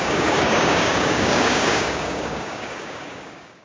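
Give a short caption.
Sea water rushing and splashing with wind buffeting the microphone, from a boat in choppy open sea as a pod of dolphins breaks the surface alongside.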